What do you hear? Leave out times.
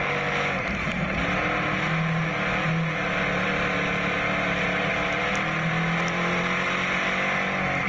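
Dirt-track crate modified's crate V8 engine running hard under race load, heard from inside the cockpit.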